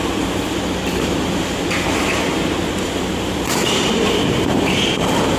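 Badminton rally: a sharp racket hit on the shuttlecock about three and a half seconds in, ringing on in the large hall, over a steady hiss of room noise.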